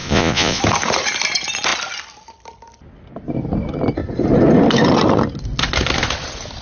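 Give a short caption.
Glass bottles smashing one after another.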